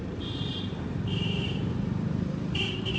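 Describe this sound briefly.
Vehicle horns honking in short high-pitched blasts.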